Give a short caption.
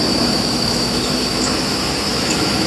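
Steady, unbroken high-pitched singing of insects in summer grass, like a cricket chorus, with a few faint short chirps over it.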